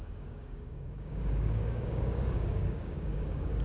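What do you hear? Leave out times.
Volvo B7TL bus engine, a seven-litre six-cylinder diesel, heard from the upper deck.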